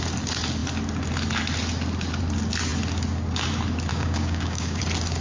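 Foil wrapper of a Pokémon card booster pack crinkling and crackling as it is opened by hand, in scattered short crackles.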